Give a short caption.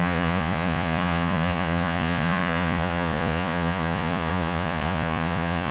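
Freight train cars rolling past in a steady rumble of wheels on rail.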